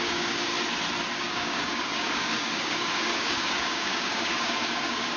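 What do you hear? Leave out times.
Running Green Fuels FuelMatic biodiesel processor: a steady mechanical hum with several held tones over a broad, even noise.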